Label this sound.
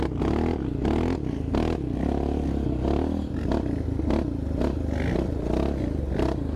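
ATV engine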